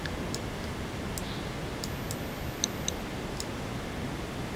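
Steady hiss with scattered short, sharp clicks, two of them louder just under three seconds in: a computer mouse being clicked while brush strokes are painted.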